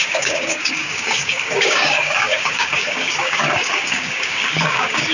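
Heavy rain pouring onto a wet concrete yard, a steady hiss with scattered splashes of water.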